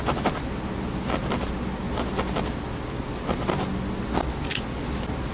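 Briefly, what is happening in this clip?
Felting needle stabbing into wool, a series of soft scratchy pokes at irregular intervals.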